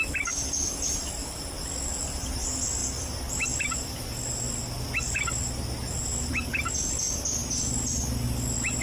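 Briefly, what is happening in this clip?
Bulbul calls.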